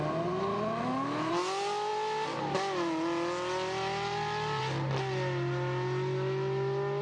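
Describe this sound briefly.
Ferrari mid-engined V8 supercars, including a 360 Challenge Stradale, accelerating hard away one after another. Each engine note climbs through the revs, drops sharply at a quick upshift and climbs again, many times over.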